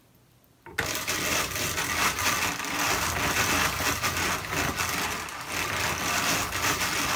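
Hand-cranked drum carder spun fast, starting about a second in: a dense, steady rattling of the turning drum and its carding teeth working through wool, blending fibre into a batt.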